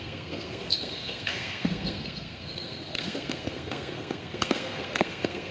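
Ball hockey play: sticks and ball clacking and knocking on the rink surface in quick irregular hits, busiest in the second half, with a few short high squeaks over a steady background hum.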